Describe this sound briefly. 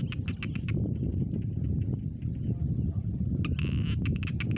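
Wind buffeting the microphone as a steady low rumble, with three short bursts of a high rasping, clicking sound.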